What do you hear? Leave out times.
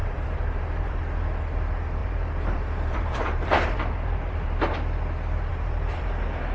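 Car-carrier trailer's hydraulic deck system being worked: a steady low drone of the truck's engine driving the hydraulic pump.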